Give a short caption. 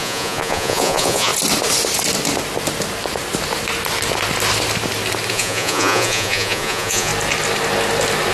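Sugar glider chewing its food: faint, irregular crunchy clicks.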